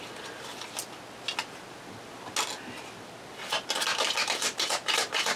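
Tarot cards being handled over a wooden table. At first there are a few isolated soft taps. From about two-thirds of the way in comes a quick, even run of light clicks, several a second, as the deck is shuffled.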